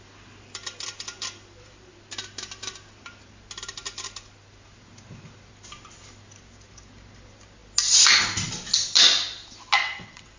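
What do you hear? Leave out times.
Fingernails tapping on an aluminium drink can in three short bursts.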